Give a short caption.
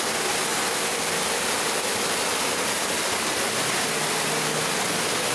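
Steady rushing splash of an artificial waterfall pouring into the boat ride's water channel.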